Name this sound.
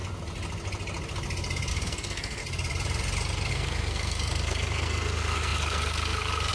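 tractor engine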